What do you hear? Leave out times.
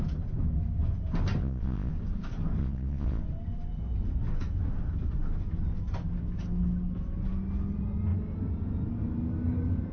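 Combino tram running on street track: a steady low rumble with many sharp clicks from the rails and points.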